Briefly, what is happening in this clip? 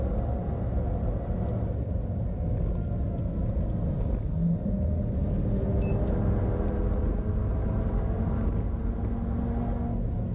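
A 2013 Audi TT RS's turbocharged five-cylinder engine pulling hard at high speed, heard from inside the cabin over heavy road and wind rumble.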